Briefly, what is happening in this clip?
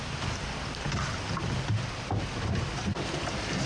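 Rain pattering on the camera and drift boat, with irregular knocks and thuds of gear being handled in the boat.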